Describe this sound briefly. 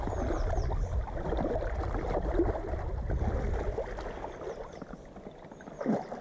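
Water sloshing and splashing against the tubes of an inflatable pontoon boat as it moves on a river.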